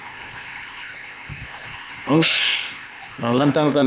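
Rose-ringed parakeet giving one short, harsh screech about halfway in, with quick rising sweeps. A voice speaks near the end.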